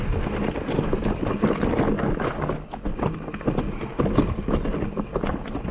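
Electric mountain bike riding down a rocky track: a fast, irregular run of knocks and rattles as the tyres and frame hit the stones.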